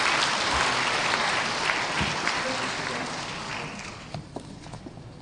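A congregation applauding, the clapping dying away about three and a half seconds in.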